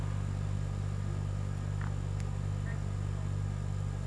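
A steady low hum with a faint hiss over it, with two faint ticks about halfway through.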